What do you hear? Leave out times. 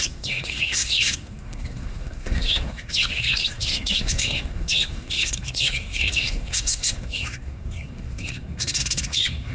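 A flock of budgerigars chattering: many overlapping high-pitched chirps and warbles in busy bursts, with a few brief lulls.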